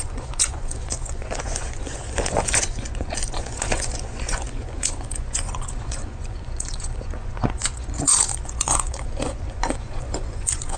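Close-up wet chewing and mouth sounds of a person eating rice and mackerel in coconut stew by hand: a stream of small smacks and clicks, with one sharper, louder click about eight seconds in.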